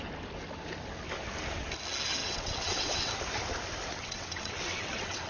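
A Penn spinning reel being cranked to bring in a hooked fish, under wind buffeting the microphone and waves washing on rocks. A brief higher whir starts about one and a half seconds in and lasts a second or so.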